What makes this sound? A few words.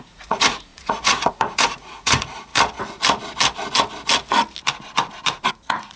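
cooking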